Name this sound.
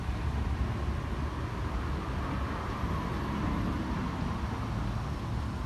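background noise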